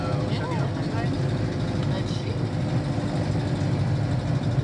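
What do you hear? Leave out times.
Camper van engine running steadily at low speed with road noise, heard from inside the cab as a constant low drone.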